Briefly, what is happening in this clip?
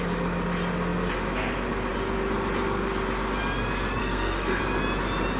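Heavy diesel engine running steadily.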